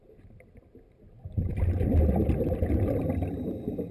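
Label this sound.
exhaled bubbles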